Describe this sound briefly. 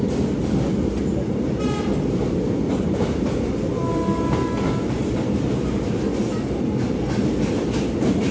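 Passenger train running through a tunnel, heard from an open coach door: a loud, dense rumble of wheels and carriages.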